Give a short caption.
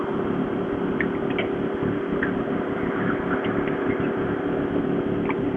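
Motorboat engine running steadily at speed, an even drone that grows gradually louder.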